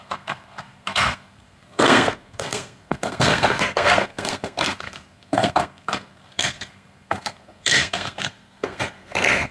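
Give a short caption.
Plastic toy pieces and a cardboard box being handled: irregular knocks and clatter of hard plastic parts.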